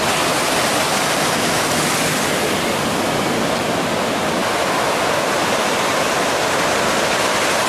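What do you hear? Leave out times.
Ocean surf washing steadily.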